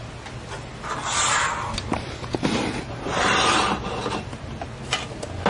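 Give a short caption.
Small plastic dollhouse furniture handled and slid about on a wooden tabletop: three brief rubbing, scraping swishes and a few light clicks.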